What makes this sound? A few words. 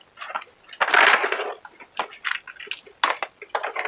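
cables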